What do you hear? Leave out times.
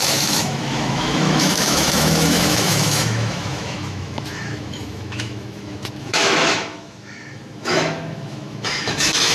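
Stick-welding arc on steel bar, a steady crackling hiss.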